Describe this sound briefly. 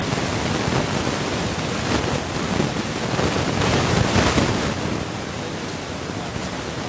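Steady rushing hiss.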